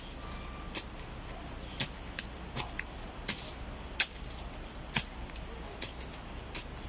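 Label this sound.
soil handling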